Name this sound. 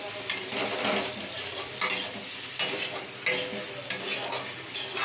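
stirring pan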